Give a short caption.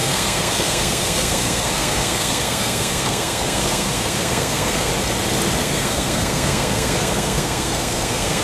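Steady road noise heard from inside a moving car on a wet highway in rain: tyres on the soaked road surface over a low engine rumble.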